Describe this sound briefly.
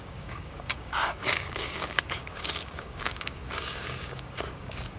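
A person biting and chewing crisp raw vegetable flesh, with irregular wet crunches.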